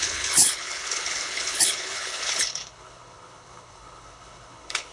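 Brunt Blind Engine motor running as it pulls the ball chain to lower a roller blind, then stopping suddenly a little over halfway through as the blind reaches its closed position. Two faint clicks follow near the end.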